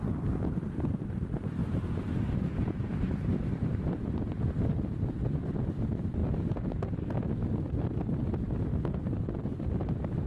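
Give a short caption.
Steady wind noise on the microphone from a car moving at road speed, with the rumble of tyres and road noise underneath.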